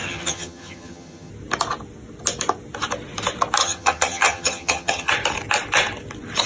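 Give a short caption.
Screwdriver working the rail screws on a Team Wendy helmet.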